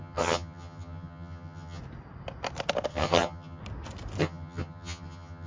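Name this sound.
power drill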